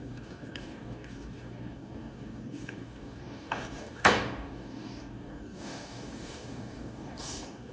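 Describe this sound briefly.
Fingers rubbing and pressing stickers onto a plastic phone case, with faint scattered rustles of sticker sheets over a low steady room hum. A sharper knock.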